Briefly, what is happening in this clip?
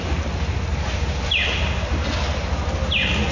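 A bird calling in the forest.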